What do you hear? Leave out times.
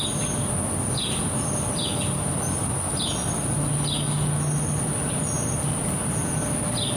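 Outdoor ambience.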